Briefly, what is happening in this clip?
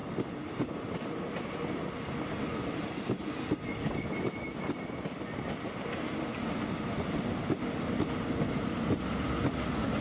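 Caledonian Sleeper coaches rolling slowly past, with wheel and rail noise and scattered knocks.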